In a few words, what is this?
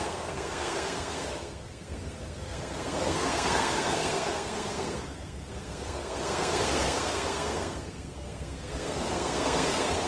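snowboard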